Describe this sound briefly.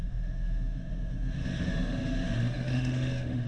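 Cammed 5.3-litre V8 of a GMC Sierra pickup pulling the truck along the road.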